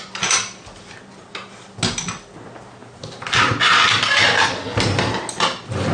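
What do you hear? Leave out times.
Steel parts of an M1 Garand's action clicking, knocking and rattling as the rifle is taken apart by hand. Sharp metal clicks come one after another.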